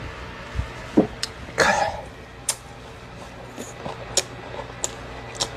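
A man coughs once, a short rough burst about two seconds in, around a drink from a cup and bites of food. Small sharp clicks come now and then around it.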